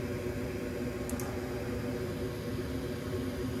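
Gas furnace firing: the inducer draft motor hums steadily with the burners lit, now running normally after the pressure-switch fault was cleared. Two brief faint clicks about a second in.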